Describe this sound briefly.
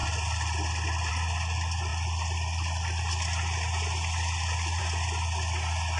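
M132 combine harvester running under load while cutting wheat: a steady low engine drone with the rattle of its header and threshing machinery. Its feeder house chain is loose.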